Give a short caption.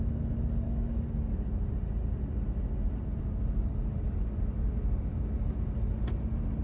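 1973 Mercedes-Benz 450SL's 4.5-litre V8 cruising steadily, heard from inside the cabin over a continuous tyre and road rumble.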